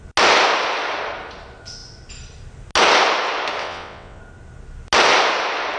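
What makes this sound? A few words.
handgun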